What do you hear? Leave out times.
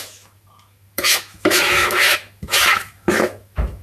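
Spatula scraping cake batter out of a mixing bowl: quick repeated rasping strokes in runs, with short pauses between them.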